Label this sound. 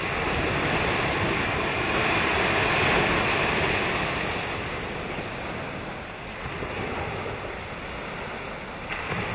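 wind and waves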